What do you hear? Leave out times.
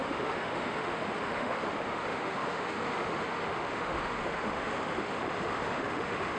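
Flash-flood water rushing across a paved street and spilling over its sandy edge, a steady rushing sound of a heavy, intensifying street flow.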